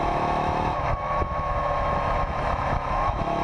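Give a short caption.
1991 Suzuki GS400E's air-cooled 400 cc parallel-twin engine, fitted with a one-off silencer, running loud and steady while the bike rides. Its pitch rises and drops back several times as the throttle is opened and closed.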